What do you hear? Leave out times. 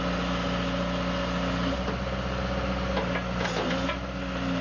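Sumitomo S160 excavator's diesel engine running with its hydraulics working as the boom and bucket are moved, with a few metallic clanks from the arm and bucket.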